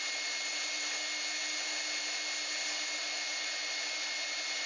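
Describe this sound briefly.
A couple of clicks.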